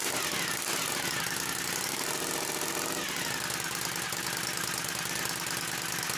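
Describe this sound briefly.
Suzuki TL1000S 996 cc 90-degree V-twin idling through a carbon slip-on muffler with its baffle removed, a loud, uneven, lumpy exhaust beat.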